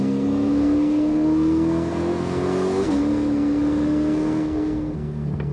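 The cammed 6.2-litre V8 of a Chevrolet Corvette C8 accelerating, heard from inside the cabin. The engine note climbs steadily for about three seconds, drops suddenly with an upshift, holds, then settles to a lower steady note near the end.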